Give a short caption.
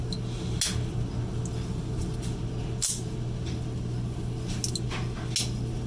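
AKC 6-inch lever-lock automatic switchblade being fired and worked.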